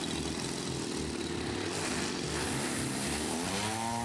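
Radio-controlled aerobatic model airplane's engine running as it taxis on the grass, its pitch rising sharply near the end as the throttle is opened for takeoff.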